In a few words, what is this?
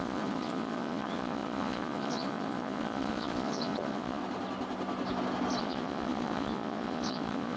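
hand tools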